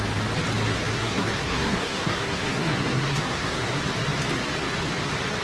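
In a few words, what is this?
ambient hiss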